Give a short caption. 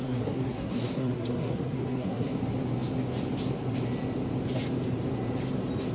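Steady low mechanical hum of supermarket refrigeration and ventilation, with a few short clicks and rustles.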